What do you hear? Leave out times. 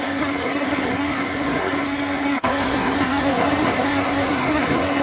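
Metal-turning lathe running under power with a steady mechanical hum and a constant tone while it turns a steel rod into a stepped shaft.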